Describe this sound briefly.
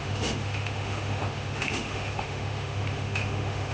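A spoon stirring boiling sambar in an aluminium pot, knocking against the pot in several irregular clicks over a steady low hum.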